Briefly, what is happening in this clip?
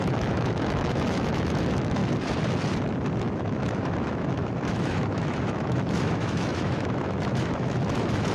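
Steady wind buffeting the microphone mixed with the Yamaha Ray ZR 125 scooter's 125 cc air-cooled single-cylinder engine running at full throttle near its top speed, as the scooter climbs from about 76 to 91 km/h.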